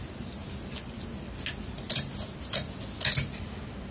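Sequined fabric being handled: a few faint, crisp clicks and rustles in the second half, the loudest a quick double click near the end.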